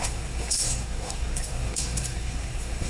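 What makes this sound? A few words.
clutch parts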